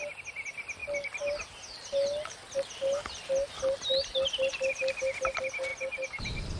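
Wild animal calls: a low piping note repeated faster and faster that stops about six seconds in, over a falling run of short high chirps heard twice and a fast, high insect-like ticking.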